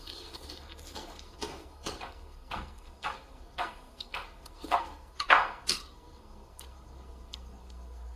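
Someone eating soup: a metal spoon clinks and scrapes against a ceramic bowl, mixed with mouth sounds of eating. It comes as a string of short, sharp sounds, the loudest a little past halfway, and thins out over the last few seconds.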